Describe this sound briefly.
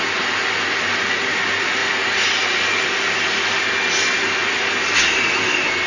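Thomas washing vacuum cleaner running steadily while its upholstery nozzle extracts over a wet fabric chair seat, its motor hum shifting slightly in pitch now and then. Several brief hissing surges come through.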